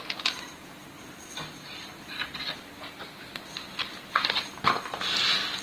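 Maine Coon kittens moving about at a litter box: faint scattered clicks, taps and short scratchy rustles, with a longer rustle about five and a half seconds in.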